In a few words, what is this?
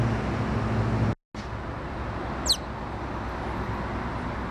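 ground squirrel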